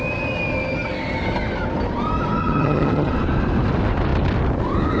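Vekoma suspended family coaster train running along its steel track, with wind rushing over the microphone and a steady rumble from the ride. Several drawn-out high squeals sit on top, one near the start, one in the middle and one rising near the end.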